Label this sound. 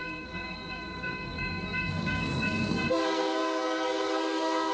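train horn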